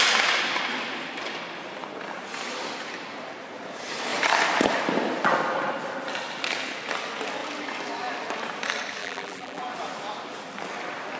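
Hockey goalie's skate blades and leg pads scraping and sliding on rink ice in several hissing bursts as he pushes and drops into butterfly slides, with one sharp knock about four and a half seconds in.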